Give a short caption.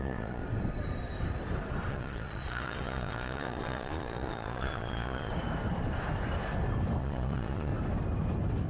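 Mitsubishi F-2 fighter's single F110 turbofan on landing approach, passing close with a high whine that falls in pitch as it goes by. Heavy wind buffeting on the microphone runs underneath.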